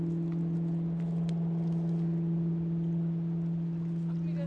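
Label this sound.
motorboat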